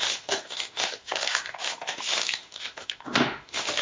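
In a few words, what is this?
plastic packaging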